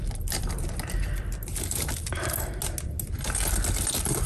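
Tangled costume jewellery handled and picked apart: irregular small clicks and clinks of metal chains, charms and beads knocking together, busier about three and a half seconds in.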